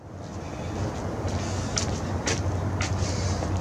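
Steady outdoor background rumble that fades in at the start, with a few faint clicks about two to three seconds in.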